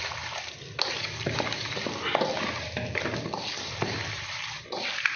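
A hand mixing raw boneless chicken breast pieces in an oily spice and lemon marinade in a stainless steel bowl, in irregular strokes.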